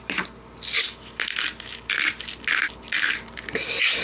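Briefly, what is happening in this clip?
Black pepper grinder twisted by hand, grinding peppercorns in a run of short, irregular crunches after a few light clicks.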